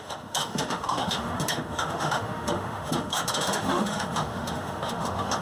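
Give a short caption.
Stiff coat-hanger wire scraping, tapping and rattling against the inside of a pickup tailgate as it is fed through the panel's openings to pull wiring, with irregular clicks.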